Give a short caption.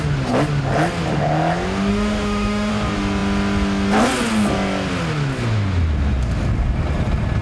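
Autocross Super Car engine running with its bonnet open.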